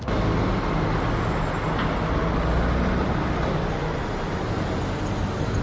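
Steady rumble of road traffic, an even noise weighted to the low end with no distinct events.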